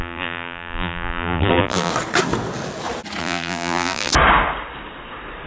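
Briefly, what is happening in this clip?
Skateboard wheels rolling on rough concrete, with many sharp clacks of the tail popping and the board landing during flatground and flatbar tricks.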